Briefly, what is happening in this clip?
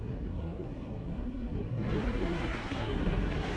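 Wind buffeting the camera's microphone in flight under a tandem paraglider.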